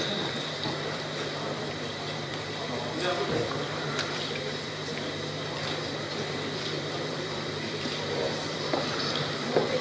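Large-hall room tone: a steady low hum with faint, indistinct murmuring voices.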